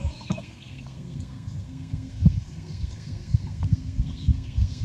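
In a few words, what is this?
monkey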